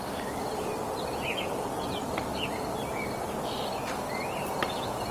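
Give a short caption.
Small birds chirping in quick short calls, many times over, above a steady low rushing background noise.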